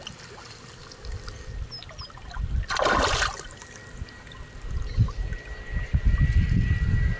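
A hooked fish splashing at the water's surface, one short burst about three seconds in, over low rumbling thumps that grow stronger in the second half.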